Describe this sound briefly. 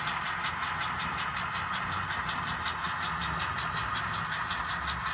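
A 12 mm gauge model diesel locomotive of a Transnet Class 35-800 running along a model railway track and pulling wagons.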